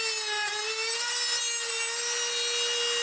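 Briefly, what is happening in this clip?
Mini rotary tool with a cutting disc running at high speed, cutting through the rails of OO gauge model railway track.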